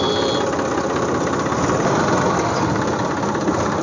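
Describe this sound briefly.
New Holland 4510 tractor's 2300 cc diesel engine running steadily at low revs as the tractor is driven slowly.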